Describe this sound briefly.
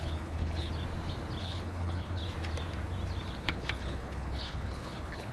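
Birds chirping over a steady low rumble.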